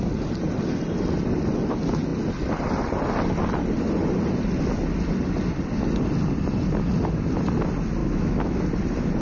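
Steady wind buffeting the microphone while moving along a road, with a low rumble underneath.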